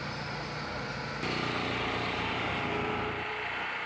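A small engine running steadily, with the sound changing abruptly about one and a half seconds in.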